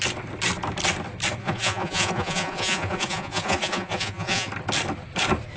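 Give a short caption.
Socket ratchet clicking in quick runs as the nut holding a top-load washing machine's drive pulley is tightened clockwise.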